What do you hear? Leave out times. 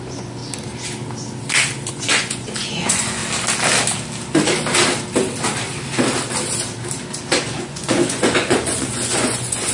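Packs, bottles and containers being moved about on the shelves of an open refrigerator: repeated knocks, clatter and plastic crinkling, in busy spells, over a steady low hum.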